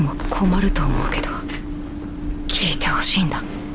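Soft Japanese dialogue from the subtitled anime episode playing, quiet and partly breathy, over a steady faint hum.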